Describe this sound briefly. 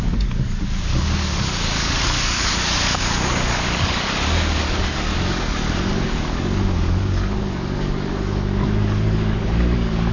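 Car engine running at low speed through a stream crossing.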